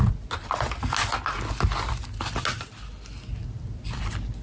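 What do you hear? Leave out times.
Bar-soap wrappers being torn open and crinkled by hand.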